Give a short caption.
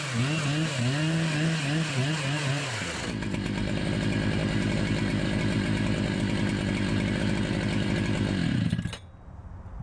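Husqvarna 3120 chainsaw (118 cc, four-foot bar) at full throttle, ripping lengthwise through a white pine round.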